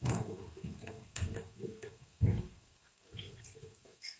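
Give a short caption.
K'nex plastic rods and connectors being handled and snapped together: irregular small clicks and rattles.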